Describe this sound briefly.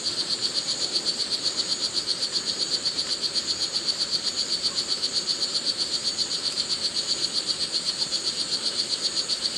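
Male red-throated frog calling for a mate.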